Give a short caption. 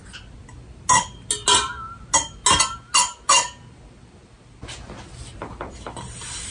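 A spoon stirring in a metal camp mug, striking the inside of the mug in a run of about eight sharp, ringing clinks.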